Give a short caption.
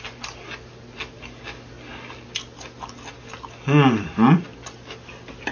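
Close-miked chewing of a mouthful of soft food, with wet mouth clicks and lip smacks throughout.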